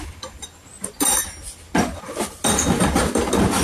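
Small metal two-hole conduit clamps being slid apart by hand on a cardboard box: light clicks and clinks of metal on metal and cardboard, a few at first, then a quicker run of them over the last second and a half.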